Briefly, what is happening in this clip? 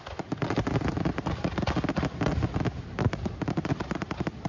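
Fireworks display: a rapid, near-continuous barrage of overlapping bangs and crackle.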